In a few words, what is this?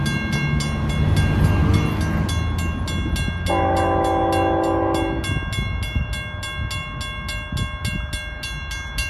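railroad crossing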